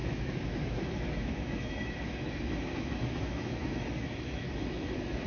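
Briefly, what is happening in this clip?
Freight train cars rolling across a steel bridge overhead: a steady low rumble with wheel clatter and a few faint, brief wheel squeals.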